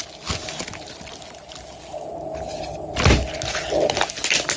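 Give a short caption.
Glossy slime being squeezed, stretched and folded by hand, with irregular crackling and popping of trapped air and sticky squelches.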